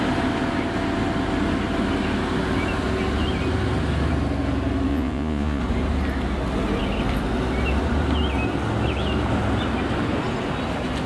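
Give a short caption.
Mercedes-AMG GT R Pro's twin-turbo V8 running at low speed among city street traffic.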